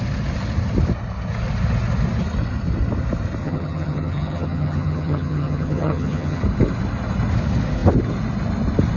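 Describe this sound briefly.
Case IH 2388 Axial Flow combine harvester at work, its six-cylinder turbocharged Cummins diesel running steadily under load, with a tractor's diesel engine running alongside.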